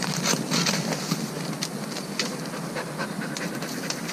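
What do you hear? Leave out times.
A golden retriever digging in soil and dry bamboo leaves.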